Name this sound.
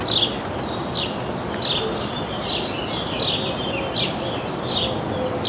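bird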